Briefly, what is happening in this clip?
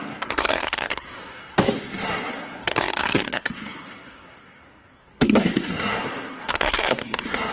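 Consumer multi-shot firework cake ('One Bad Mother-in-Law') firing its shots: repeated sharp bangs from aerial bursts, in volleys of several shots separated by brief lulls.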